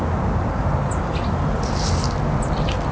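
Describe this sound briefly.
Light wooden clicks and rustling as thin strips of split wood are laid and set on top of a stacked-log fire reflector.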